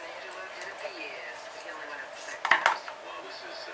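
A few sharp metal clinks, bunched together about two and a half seconds in and the loudest thing heard, from a hand arbor press and small steel parts as a ball bearing is pressed into a model engine's heated aluminium crankcase.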